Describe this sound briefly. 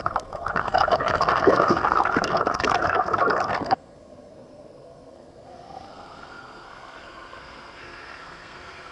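Stream water heard through a submerged camera.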